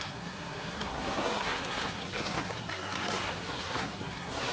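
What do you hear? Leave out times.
Wind gusting on the microphone and small waves lapping around a kayak.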